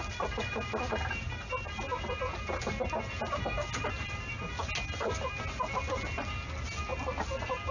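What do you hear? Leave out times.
Chickens clucking, a steady run of short calls throughout.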